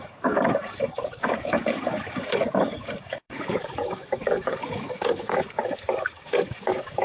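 Water splashing, with many irregular short knocks and clatters from handling a fishing net on the water.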